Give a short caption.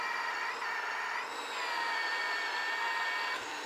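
Cordless 18V magnetic drill (Milwaukee M18 FUEL mag drill) boring through a 1.2 cm steel plate, its motor and cutter giving a loud steady whine that shifts slightly in pitch.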